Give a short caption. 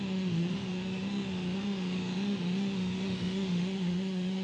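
Turbocharged diesel pickup truck engine at full throttle under the load of a pulling sled.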